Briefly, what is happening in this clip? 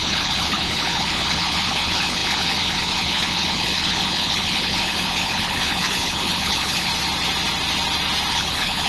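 Bandsaw mill running steadily, its blade sawing planks of Bayur wood as they are fed through.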